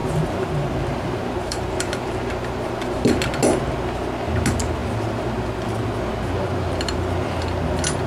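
Scattered sharp clicks and light knocks of a small metal model-engine crankcase being handled and turned over in the hands, the loudest pair about three seconds in, over a steady low room hum.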